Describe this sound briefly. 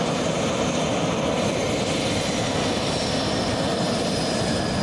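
F-35B Lightning II's Pratt & Whitney F135 jet engine running at taxi power: a steady jet rumble with a high turbine whine that drifts slowly up and down in pitch.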